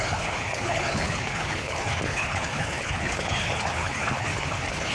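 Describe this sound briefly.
Steady rain falling through tree foliage, with scattered single drops ticking sharply at irregular times. A few faint short high chirps sound through it.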